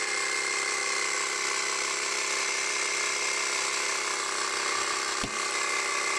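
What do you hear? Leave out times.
Air compressor running steadily as it pumps air into a tire through the valve stem to reseat the bead.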